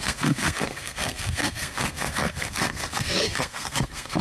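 Hand digging tool chopping and scraping into soil and dry grass roots in a quick, uneven series of crunching strokes, digging down after a deep metal-detector target.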